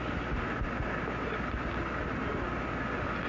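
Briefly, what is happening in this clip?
Steady low hum and hiss of an old film soundtrack, with a few faint clicks.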